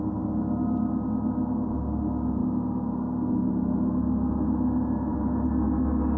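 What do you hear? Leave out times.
Large Paiste Mercury planetary gong kept ringing by steady, light strokes of a soft felt mallet: a continuous, dense wash of overtones that swells and eases gently without ever dying away.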